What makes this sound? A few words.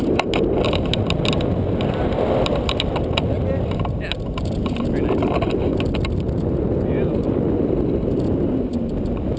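wind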